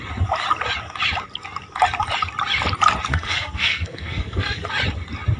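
Small sea waves lapping and trickling at the water's edge, a busy, irregular wash of little splashes.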